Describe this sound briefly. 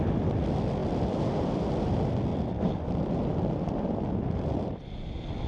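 Wind rushing over an action camera's microphone in flight under a tandem paraglider, loud and gusting, with a faint steady high tone above it. A few sharp clicks come near the three-quarter mark.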